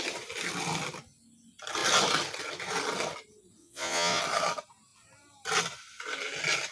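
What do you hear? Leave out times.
Mason's trowel scraping across wet cement mortar in long strokes, about nine strokes with short pauses between, smoothing the surface of a freshly cast concrete slab.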